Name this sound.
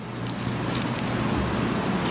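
background noise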